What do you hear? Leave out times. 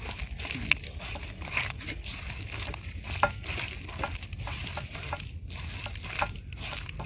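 A bare hand kneading and squishing thick ground pea-lentil pakora batter in a metal kadai, with irregular soft squelches and small clicks of fingers against the pan, over a faint steady low rumble.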